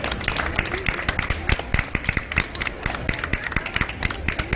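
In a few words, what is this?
taps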